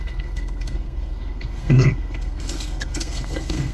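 A person biting into and chewing a soft buttered biscuit close to the microphone: faint mouth clicks and chewing, with a short low hum from the eater about one and a half seconds in.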